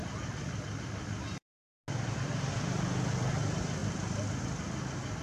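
Steady low rumbling background noise, broken by about half a second of dead silence a little past one and a half seconds in.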